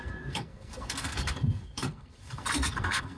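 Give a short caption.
Choppy seawater slapping against the hull of a small fiberglass boat, with irregular sharp knocks and splashes over a low rumbling wash.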